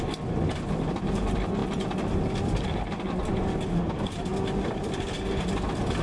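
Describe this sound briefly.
Inside a 2004 Subaru Impreza WRX STI rally car at full stage speed on gravel: the turbocharged flat-four engine working hard, its pitch rising and falling with throttle and gear changes. Under it runs loud tyre and gravel noise, with stones clicking against the underbody.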